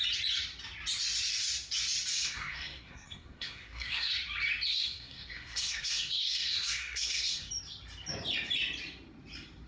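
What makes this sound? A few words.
parrotlet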